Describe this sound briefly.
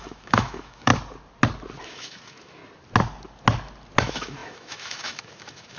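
Small camp hatchet with a boron steel head chopping wood.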